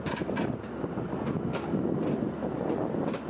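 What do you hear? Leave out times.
Heavy diesel tow-truck engine running with a steady rumble.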